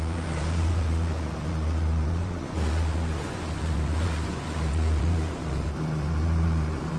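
Twin diesel engines of a cruising boat droning low, with a slow swelling and fading throb, under the steady rush of water along the hull.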